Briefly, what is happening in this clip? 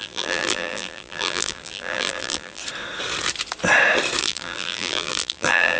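Knife blade shaving thin curls down a stick of dry wood to make a feather stick for lighting a fire.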